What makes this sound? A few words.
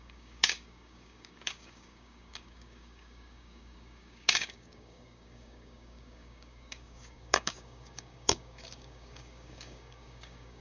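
dog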